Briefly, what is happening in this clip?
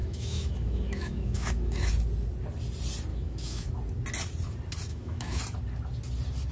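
Short, irregular scraping strokes of a small metal tool scratching lines into fresh cement render, carving an artificial rock relief, with a low rumble beneath.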